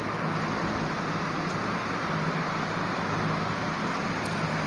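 Steady background noise: an even hiss with a low, constant hum underneath.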